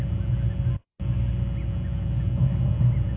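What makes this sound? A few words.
crow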